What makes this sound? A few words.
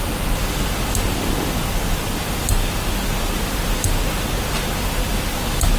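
computer mouse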